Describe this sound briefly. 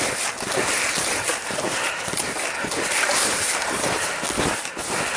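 Footsteps crunching in deep snow at a steady walking pace.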